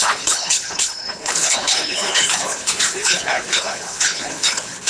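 Hibachi chef's metal spatula and utensils clacking against each other and the steel teppanyaki griddle: a quick run of sharp clanks, a few ringing briefly, over the griddle sizzling.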